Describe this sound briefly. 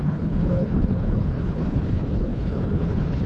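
Wind buffeting the camera microphone: a loud, uneven low rumble that gusts up and down throughout.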